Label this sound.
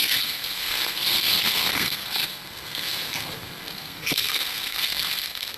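water splash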